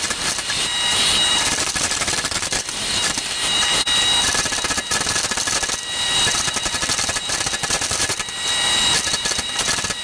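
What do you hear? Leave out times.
Power hammer striking hot steel in fast, continuous blows, with steady high-pitched tones from the machine running under them.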